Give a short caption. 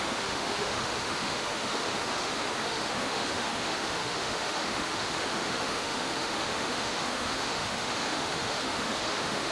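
Mountain stream running over rocks: a steady, unbroken rush of water.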